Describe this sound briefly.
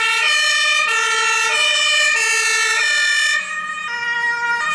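German two-tone emergency-vehicle sirens (Martinshorn) on fire engines and an ambulance.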